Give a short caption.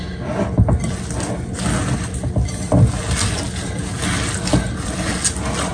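Hands squeezing and kneading a wet raw meatloaf mixture of ground beef and sauce in a bowl: soft, faint squishing, with a few small knocks against the bowl.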